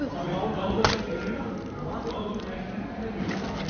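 Background murmur of voices with a single sharp click or knock about a second in, then a paper bag rustling and crackling near the end.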